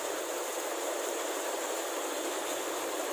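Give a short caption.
Rice combine harvester running while cutting paddy.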